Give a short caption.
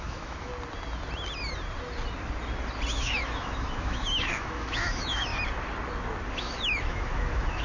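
Birds chirping.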